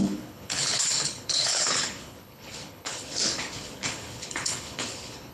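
Utensils clinking and clattering against a plate: a run of irregular short clicks and knocks as a meal is dished up and eating begins.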